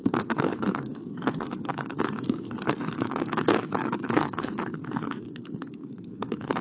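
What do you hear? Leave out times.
Bald eaglet, nearly eight weeks old, wing-exercising on its stick nest.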